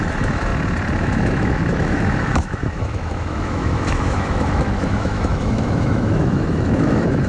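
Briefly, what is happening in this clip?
Enduro motorcycle engine running on a rough dirt trail, its pitch rising and falling with the throttle. Heard close up from the rider's helmet.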